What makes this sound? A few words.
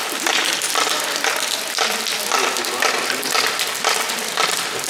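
footsteps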